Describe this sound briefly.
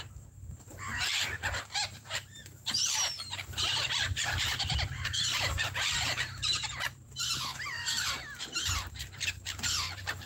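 A flock of gulls calling over and over, many short harsh calls overlapping, as they swoop around for food.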